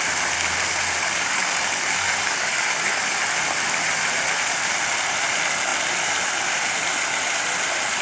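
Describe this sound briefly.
Fountain jets spraying and splashing back into the pool: a steady, even hiss of falling water.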